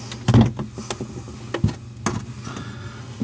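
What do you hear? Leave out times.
Irregular clicks and knocks of a faucet's metal mounting bracket and nut being handled and threaded onto the mounting bolt under a bathroom sink, over a steady low hum.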